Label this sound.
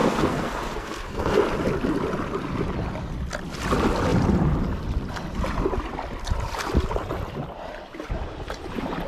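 kayak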